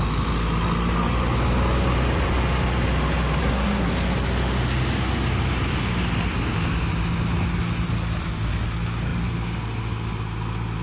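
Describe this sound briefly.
Kubota tractor's diesel engine running steadily under load as it drives a rotary tiller through flooded paddy mud.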